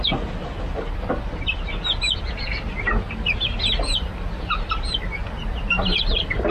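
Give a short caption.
A small flock of young chickens of mixed breeds peeping and chirping: many short, high-pitched peeps in quick runs, on and off throughout.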